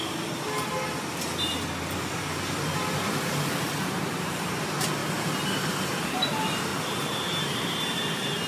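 Steady roadside traffic noise from passing vehicles, with a couple of brief sharp clicks.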